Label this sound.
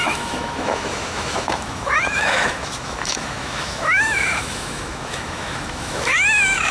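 cat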